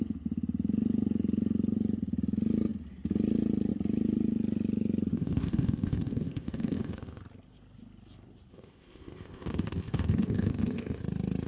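Yamaha Bear Tracker 250 ATV's single-cylinder four-stroke engine running steadily as the quad wades through deep water, with water churning around it. The engine sound drops away for about two seconds near the middle, then comes back strongly.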